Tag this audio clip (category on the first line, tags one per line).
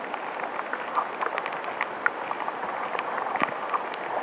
Soundscapes > Nature
hydrophone
submerged
underwater
bubbles
moss
bubbling
bog